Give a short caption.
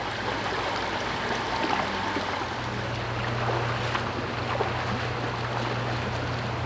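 Shallow stream water rippling over rocks, with a steady low hum underneath.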